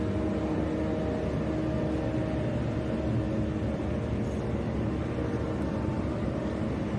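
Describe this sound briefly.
Steady, loud mechanical drone with a few held humming tones, the noise heaviest in the low end.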